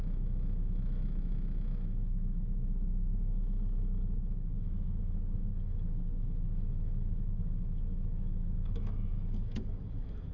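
Boat motor running steadily as the boat moves, a loud low rumble, with a few sharp clicks near the end.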